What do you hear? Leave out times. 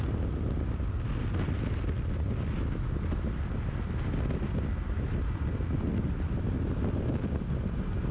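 Heavy wind buffeting on the microphone of a moving motorcycle.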